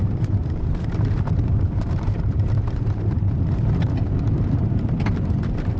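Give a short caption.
Volkswagen 1.9 turbodiesel car heard from inside the cabin, driving steadily on a gravel road: a low engine drone under tyre and road noise, with frequent small clicks of gravel striking the car.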